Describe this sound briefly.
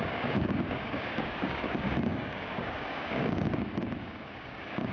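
Fireworks display.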